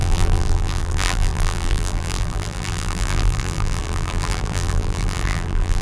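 Soft rustling and crinkling of a dried seaweed sheet being rolled by hand around a glass-noodle filling.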